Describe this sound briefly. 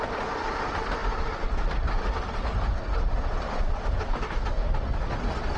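Narrow-gauge electric tram running along its track, heard from on board: a steady motor whine that shifts pitch, wheels clicking over the rails, and a constant low rumble.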